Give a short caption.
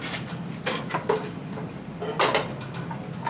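Scattered metal clunks and knocks as the Ford Jubilee's cast-iron engine block is worked into line with the tractor's transmission bell housing.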